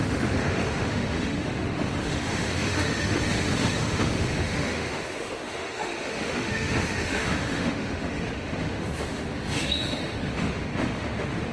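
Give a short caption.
Freight train of tank cars and covered hoppers rolling past at steady speed: a continuous rumble of steel wheels on rail with a rhythmic clickety-clack.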